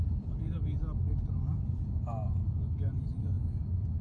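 Steady low rumble of a car driving, heard from inside the cabin, with faint voices over it.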